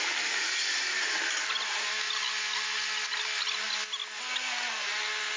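Car driving slowly, heard from inside the cabin: a whining engine tone that steps up in pitch about four seconds in and glides back down half a second later, over a steady hiss.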